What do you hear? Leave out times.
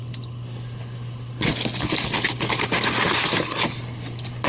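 A taped cardboard shipping case being opened: packing tape tearing and cardboard flaps rustling. A few light knocks come first.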